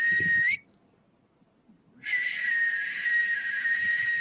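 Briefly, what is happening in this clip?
A steady, high-pitched breathy whistle in three long blows.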